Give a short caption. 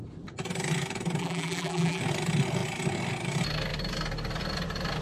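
Sailboat cockpit winch being cranked with a winch handle to wind in the jib's furling line, giving a fast mechanical rattle and clicking.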